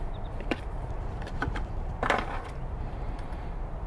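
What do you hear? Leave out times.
Handling noise as a BBQ blower fan with a metal mounting bracket is lifted out of its cardboard box.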